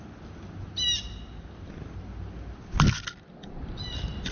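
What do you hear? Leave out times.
A small songbird at a seed feeder gives three short, harsh, buzzy calls.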